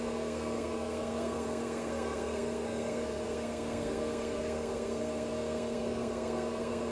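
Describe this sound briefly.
Hydraulic press's pump motor running with a steady hum as the ram crushes an avocado.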